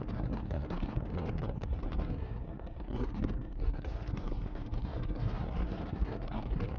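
Wind buffeting a microphone moving along a road on a bicycle: a steady, loud rushing noise, strongest in the low end.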